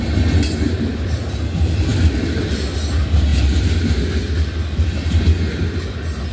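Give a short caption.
Freight train cars, boxcars and tank cars, rolling past at close range.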